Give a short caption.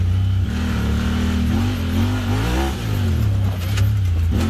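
Honda Talon X side-by-side's 999 cc parallel-twin engine running through an aftermarket Evo Performance exhaust while being driven on a trail. The revs rise and fall over and over, over a steady deep exhaust rumble.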